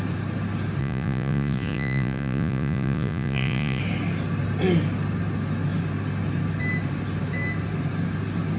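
Cosori dual-basket air fryer running, its fan giving a steady low hum. Short high beeps from its touch control panel come once about one and a half seconds in and twice near the end, as its buttons are pressed. There is a brief hiss about three and a half seconds in.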